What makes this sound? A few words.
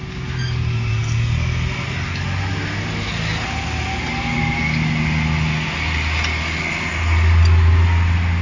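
vehicle engine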